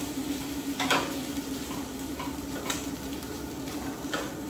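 Spatula stirring chicken and green beans in a sizzling skillet on a propane camp stove, with a few sharp clicks of the spatula against the pan over a low steady hum.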